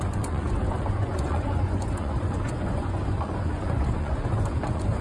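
Open-sided safari vehicle driving along a dirt track: a steady low rumble and rushing noise from the moving vehicle.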